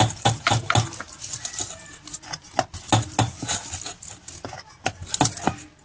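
Stainless-steel rolling pin rolling out poori dough on a steel board, clicking and knocking against the metal a few times a second at an uneven pace.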